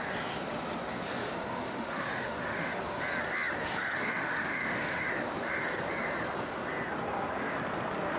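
Crows cawing, a quick run of about ten short caws in the middle, over steady background noise, with one sharp click partway through.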